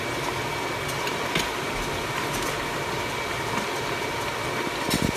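Salmon pieces simmering in a little water in a stainless steel pot, a steady bubbling hiss over a steady background hum. A single sharp click comes about one and a half seconds in, and a few soft knocks come near the end.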